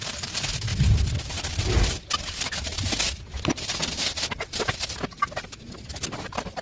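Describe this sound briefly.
Dry leaves being raked over bare dirt: a continuous run of scratchy, rustling scrapes.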